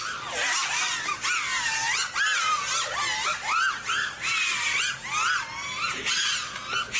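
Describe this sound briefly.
FPV racing quadcopter's brushless motors whining in flight, the pitch sliding up and down rapidly with each throttle punch and turn, with a slight whistle. The motors sound crisp, with no oscillation from the freshly tuned gyro filters.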